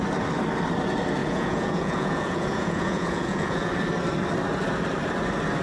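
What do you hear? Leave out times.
Hand-held gas torch burning with a loud, steady rush of flame, played over red cedar to char its surface.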